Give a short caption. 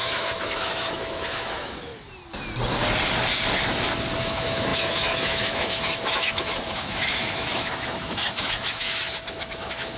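XPower handheld electric air duster blowing dust out of a computer case: a steady motor whine over a rush of air.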